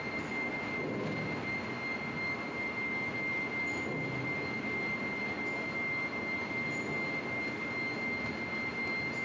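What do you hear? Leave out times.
Sweet corn husking line running: steady mechanical noise from the conveyor belts and husking rollers, with a constant high-pitched whine.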